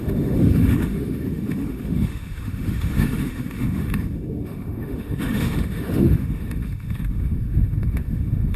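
Wind rushing and buffeting over a body-mounted action-camera microphone during a fast downhill run on snow, an uneven low rumble with brief hissing swells of snow scraping under the rider as they turn.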